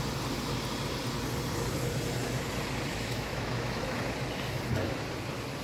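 Steady low mechanical rumble and hum of truck engines and grain-handling machinery, with a single sharp thump about four and a half seconds in.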